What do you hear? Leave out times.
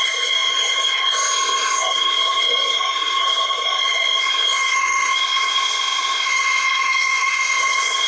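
DeWalt thickness planer motor running with a steady high-pitched whine, sagging briefly in pitch and recovering a few times as it takes load.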